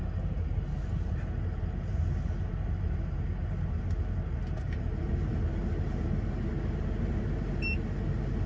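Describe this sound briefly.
The 2006 Ford F-350's 6.0-litre turbo-diesel V8 idling steadily with a low, even rumble, heard from inside the cab.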